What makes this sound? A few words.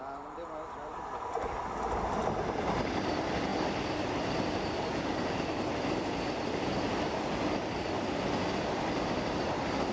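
passenger train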